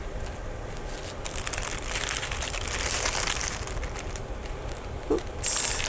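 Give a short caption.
Small plastic zip bags of diamond-painting drills crinkling and rustling as they are handled and packed away.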